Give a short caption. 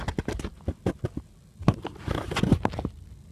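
Handling noise from a phone camera being moved about: two spells of rubbing and crackling.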